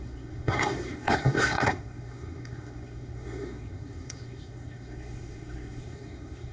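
Brief handling noise of the instruction sheet and screwdriver: a few short rustling, scuffing sounds over about a second, starting half a second in. After that there is only quiet room tone and a faint click or two.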